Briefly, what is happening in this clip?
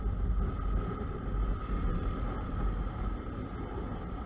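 Motorcycle riding at speed, heard from a camera on the bike: wind rushing over the microphone with the engine running underneath.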